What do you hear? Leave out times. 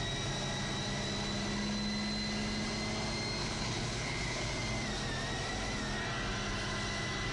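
Tractor engine running steadily under load, heard inside the cab, with a steady high whine over the engine hum.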